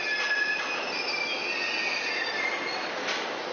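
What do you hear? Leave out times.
An EH500 electric freight locomotive accelerating past with its train of Koki container wagons.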